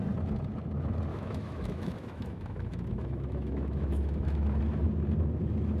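Heavy rain and gusting squall-line wind beating on a moving car, heard from inside the cabin. A steady low rumble of wind and road noise swells for a second or two near the middle.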